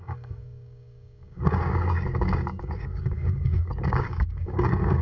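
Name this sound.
paintball marker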